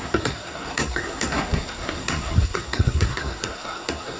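Metal spoon clinking against a ceramic mug while stirring instant turmeric tea, a few light irregular taps a second.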